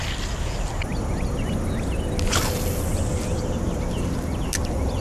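Pondside ambience: many short, faint bird chirps over a low, steady rumble of wind on the microphone, with two sharp clicks, one about halfway through and one near the end.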